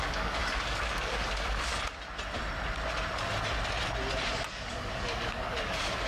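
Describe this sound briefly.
Norfolk Southern office-car-special passenger cars rolling past on yard track: a steady rumble of the train with wheel and rail noise and small clicks.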